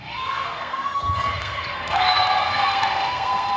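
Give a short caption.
Indoor volleyball rally.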